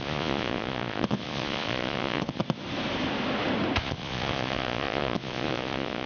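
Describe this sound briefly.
Aerial fireworks display.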